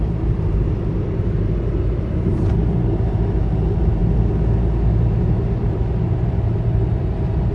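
Steady low rumble of a vehicle driving at highway speed: engine and tyre road noise heard from inside the cabin.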